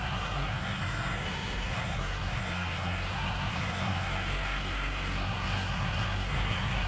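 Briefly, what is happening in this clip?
Farm tractor's diesel engine running steadily while pulling a laser land leveler, growing gradually louder as it comes closer.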